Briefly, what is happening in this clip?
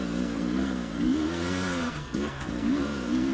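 Enduro motorcycle engine under the rider's throttle on a twisty trail, the revs repeatedly climbing and dropping back.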